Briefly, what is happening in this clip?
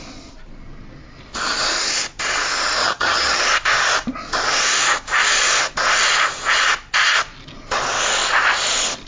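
Gravity-feed airbrush spraying off-white paint: a steady hiss of air and paint, cut by many short stops as the trigger is let off and pressed again.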